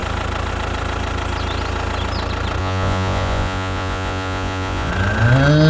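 A cow moos once, the call rising and then dropping over about a second, near the end. Under it runs the steady low rumble of an idling engine.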